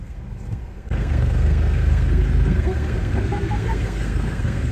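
A vehicle engine running: a low rumble that comes in abruptly about a second in and holds fairly steady.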